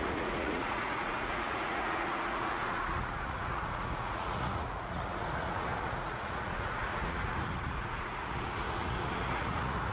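Boeing 787-8 jet engines running loudly and steadily as the airliner rolls out along the runway after touchdown.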